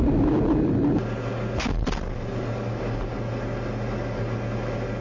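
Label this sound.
tank gun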